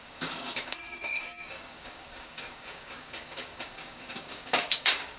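Metal striking the dryer's sheet-metal panel: a sharp clang rings out high and clear for about a second, followed by scattered light clicks and taps and three quick loud metal knocks near the end.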